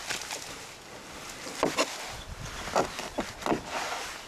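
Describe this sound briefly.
Large kitchen knife chopping raw poultry and knocking on a wooden cutting board: irregular sharp knocks.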